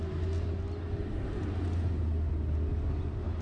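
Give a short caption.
A motor vehicle running steadily: a low, even drone with a constant higher whine over a haze of road noise.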